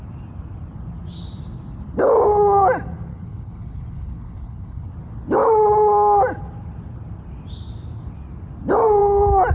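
A dog gives three short, howl-like whining calls, each just under a second long, a few seconds apart.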